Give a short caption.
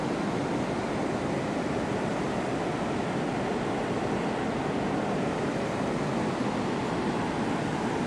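Pedernales River running high over wide rock rapids: a steady, even rush of whitewater with no change in level.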